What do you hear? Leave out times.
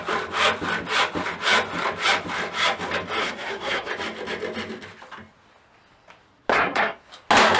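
Hand saw cutting through an MDF board clamped upright in a vise.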